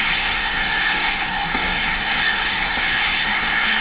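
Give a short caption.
GWR Manor-class steam locomotive standing with steam hissing loudly and steadily.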